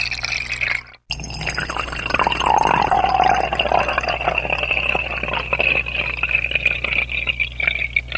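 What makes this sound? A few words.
water pouring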